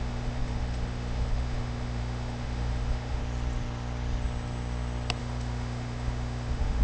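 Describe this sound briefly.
Steady electrical mains hum, a low buzz with evenly spaced overtones, on the recording.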